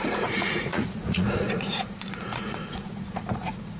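Light clicks and knocks of a plastic wall faceplate and a 12 V USB socket and voltmeter panel being handled on a worktop, the sharpest about a second in.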